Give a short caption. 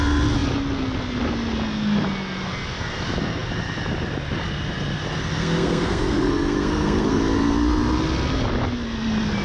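Motorcycle engine running under way.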